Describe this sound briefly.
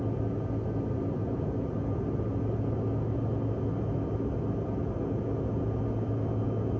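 Steady cabin noise inside a Bombardier CRJ200 regional jet climbing out: the drone of its rear-mounted General Electric CF34 turbofans with rushing airflow, a strong low hum under a few faint steady whining tones.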